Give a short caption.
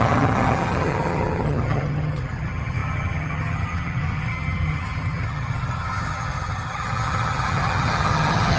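Mercedes-Benz Unimog U1550L's six-cylinder turbodiesel engine pulling away and accelerating. Its note climbs and drops back several times as it shifts up through the gears, with a rising whine during the pulls.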